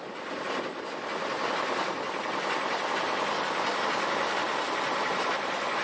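Motorboat under way: the engine runs steadily under a loud, even rush of noise.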